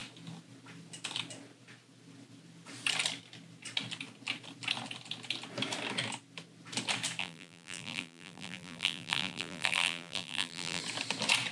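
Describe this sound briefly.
Computer keyboard keys clicking and tapping irregularly in short flurries, with a low steady hum underneath.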